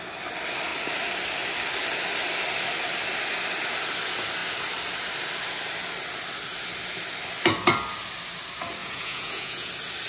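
Sofrito sizzling and frying hard in a wide pot while it is stirred, as white wine goes in to deglaze and boils off quickly. A sharp knock about seven and a half seconds in, like a utensil striking the pot.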